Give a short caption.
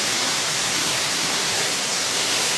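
River rapids in full flow: fast white water rushing steadily below a bridge.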